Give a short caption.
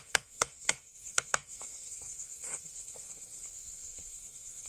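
Steady high chirring of crickets.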